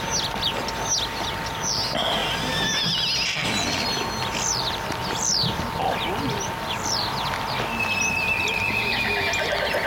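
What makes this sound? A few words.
horse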